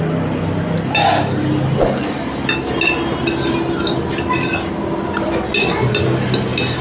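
Fork and spoon clinking and scraping against a plate while noodles are eaten, a dozen or so scattered light taps.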